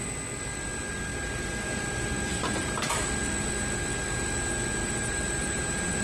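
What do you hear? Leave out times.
Three-roll angle bending machine running steadily, a constant hum with a steady high whine.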